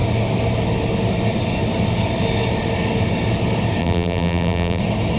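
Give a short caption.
Interior running noise of a Queensland Rail NGR electric multiple unit, a Bombardier-built electric train, travelling at steady speed: a constant rumble of wheels on rail with a steady hum and whine from the train's running gear.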